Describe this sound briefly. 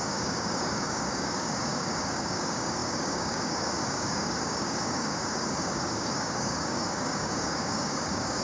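Great Falls of the Potomac River: whitewater rushing over rocky falls and rapids, a loud, steady, unbroken rush of water.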